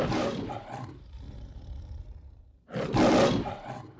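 Lion roaring: the MGM studio-logo roar. A roar that has already begun fades away over the first second, and a second, shorter roar comes about three seconds in.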